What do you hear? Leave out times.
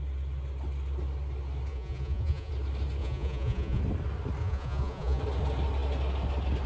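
Ibara Railway IRT355 diesel railcar pulling into the station platform.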